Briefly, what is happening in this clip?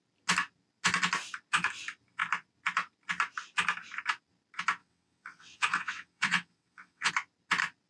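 Keys on a Royal Kludge Sink87G TKL mechanical keyboard with RK brown tactile switches being pressed, giving irregular clacks: some single, some in quick runs.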